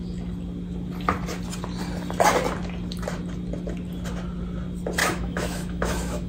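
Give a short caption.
Close-miked chewing, biting and mouth sounds of a person eating, with scattered sharp clicks and taps from wooden chopsticks on a paper bowl, over a steady low electrical hum.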